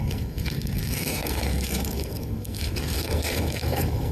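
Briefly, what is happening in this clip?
Footsteps in boots through dry weeds and over loose rocks: irregular crunching and crackling, with a sharp click now and then.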